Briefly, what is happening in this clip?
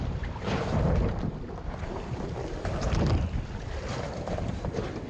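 Lake water splashing and sloshing around a windsurfer in the water as he hauls the sail and boom up beside the board, with wind buffeting the microphone.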